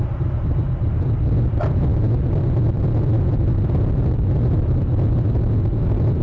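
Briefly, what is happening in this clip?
Steady low wind rumble on an outdoor microphone, with a few short bird calls scattered over it.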